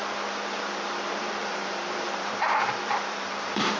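Small electric motor of a mini sewing machine running with a steady hum as fabric is fed under the needle. A sharp click a little before the end is the loudest sound.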